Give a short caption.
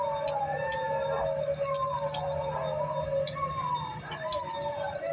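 Birds chirping and calling.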